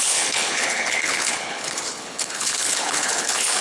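Aluminium foil crinkling as it is peeled back from the rim of a baking tray, in short irregular crackles with a brief lull about halfway through.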